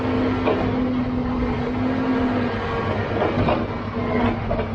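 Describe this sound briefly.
Diesel engine of a John Deere tracked log loader running, with a hydraulic whine that comes and goes as the Rotobec grapple and boom move.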